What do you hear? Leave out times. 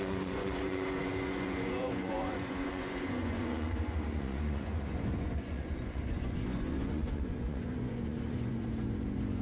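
Side-by-side UTV engine slowing.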